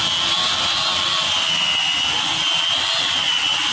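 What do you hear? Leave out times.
Electric hand sander running against a wooden door frame with a loud, steady high whine.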